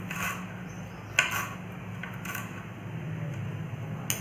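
A knife knocking a few times on a cutting board as fresh coriander is chopped, the loudest knock about one and a half seconds in, over a steady low background hum.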